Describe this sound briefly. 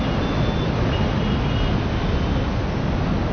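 Water pouring through an open sluice gate, a loud steady rush.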